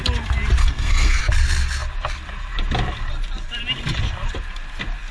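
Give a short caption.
Muffled voices of a rescue crew heard from inside a car.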